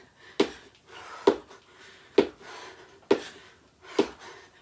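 Rhythmic thuds of trainers landing on a plastic aerobics step and the floor during high-knee step drives, about one a second, with the exerciser's breathing between them.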